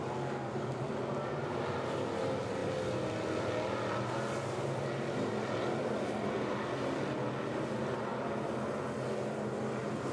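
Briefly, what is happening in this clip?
Several dirt-track race cars running laps together, their engines making a loud, steady drone.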